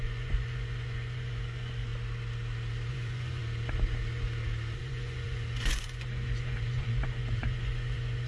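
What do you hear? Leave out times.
Metro 6R4's V6 rally engine idling steadily, heard from inside the cabin.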